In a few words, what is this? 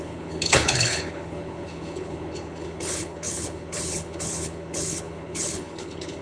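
spray can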